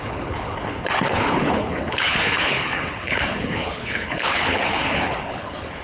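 Ice hockey play in an indoor rink: about five sharp cracks of sticks and puck, the loudest around one and a half and four seconds in, each trailing off in the hall's echo, over the scrape of skate blades on the ice.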